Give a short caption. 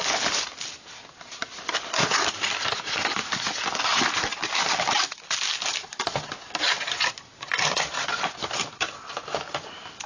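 Plastic shrink wrap crinkling and tearing as a trading-card blaster box is unwrapped by hand.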